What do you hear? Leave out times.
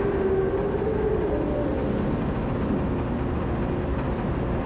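Electric overhead crane lifting steel plates.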